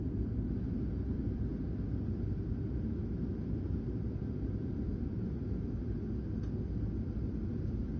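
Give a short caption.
Cabin noise of a Qantas Boeing 737 just after landing.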